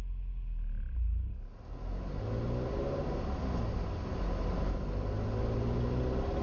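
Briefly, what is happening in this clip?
Car driving, heard from inside the cabin.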